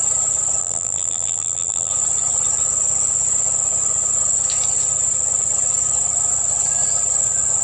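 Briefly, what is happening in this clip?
Insects trilling in one steady, unbroken high-pitched chorus.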